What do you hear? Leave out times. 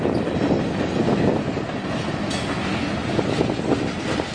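Canadian National manifest freight train's cars rolling past: a steady rumble of steel wheels on rail, with wheels clacking over rail joints.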